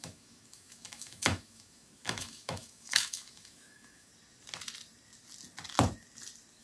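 British Shorthair cat batting and pouncing on a toy mouse on a string: irregular soft thumps, scratches and rustles of paws on carpet and the toy. The loudest, deepest thump comes about five and a half seconds in, as the cat tumbles onto its side.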